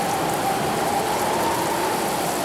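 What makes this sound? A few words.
rain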